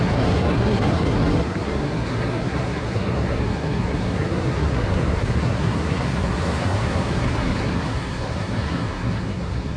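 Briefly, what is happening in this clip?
Big ocean waves breaking and rushing whitewater, with wind noise on the microphone. The wash shifts abruptly in level a few times.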